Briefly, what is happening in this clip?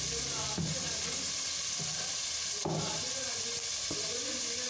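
Chicken pieces sizzling steadily in hot oil in a metal pot. There are a couple of short knocks.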